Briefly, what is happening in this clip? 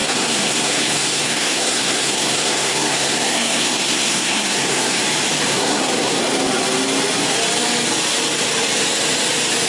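Okuma VTR-350A vertical turning lathe at work.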